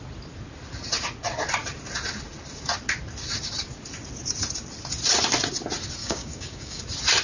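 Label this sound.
water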